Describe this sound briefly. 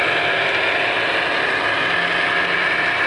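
Sound-equipped HO scale model diesel locomotive running under power, its speaker playing a steady diesel engine drone as the train rolls by.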